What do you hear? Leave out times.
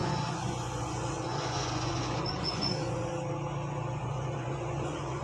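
Heavy diesel earthmoving machinery, chiefly a hydraulic excavator, running steadily at work, with a few sharp knocks and clanks.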